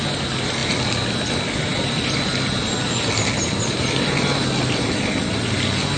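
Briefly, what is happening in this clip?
Insects chirring steadily, with a high, fast, evenly repeating pulse.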